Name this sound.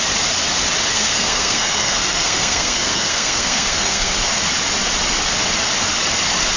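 background noise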